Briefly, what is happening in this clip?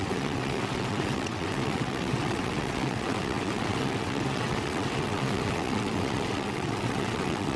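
Heavy rain falling steadily, a dense even hiss broken by two brief silent gaps.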